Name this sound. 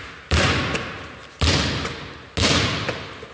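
basketball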